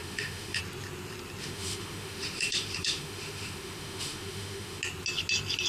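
Table knife cutting through an omelette on a glass plate, the blade clicking and scraping against the glass in short strokes: a few single clicks, then a cluster about two and a half seconds in and another near the end. A faint low steady hum runs underneath.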